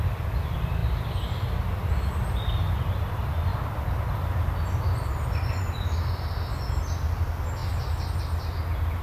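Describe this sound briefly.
Woodland ambience.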